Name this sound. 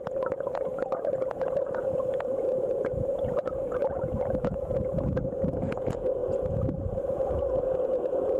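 underwater water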